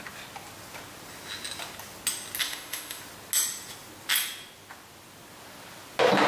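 Small metal parts, bolts and washers from the carburetor mount, handled and clinking together: four sharp ringing clinks in the middle, then a short, louder scrape near the end.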